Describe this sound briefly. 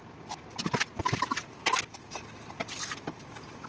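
Metal cookware clattering on a stove: a pan lifted and handled.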